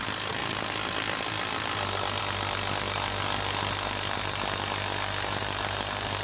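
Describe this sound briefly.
Bosch PS41 12V cordless impact driver hammering steadily as it drives a long TimberLOK screw into a dense wood log.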